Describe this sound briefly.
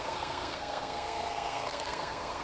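An engine running steadily at an even speed, a constant hum, with a few faint clicks.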